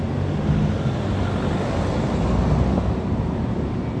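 Street traffic: a motor vehicle passing on the road, its engine and tyre noise swelling gently and easing off near the end.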